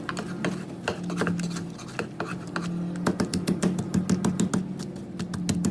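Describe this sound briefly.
Chicken deep-frying in hot oil: a steady sizzle with scattered crackling pops.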